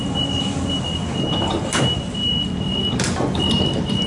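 Waratah Series 2 train door warning beeping, a high tone that keeps sounding on and off, over the train's steady low hum, with two sharp knocks about two and three seconds in. The door is failing to close, held open by a beer bottle lodged beside it.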